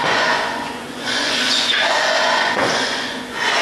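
A woman breathing hard during walking lunges: several long, airy breaths in and out, picked up close on the microphone.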